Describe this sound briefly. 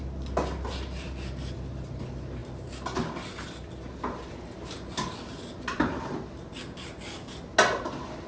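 Metal spoon scraping and knocking against a plate and a stainless steel cooking pot as food is tipped into the pot, with clinks of cookware.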